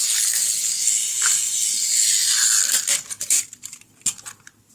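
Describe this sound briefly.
Battery-powered toy train engines running on plastic track: a loud, high-pitched whir of their small motors and gears.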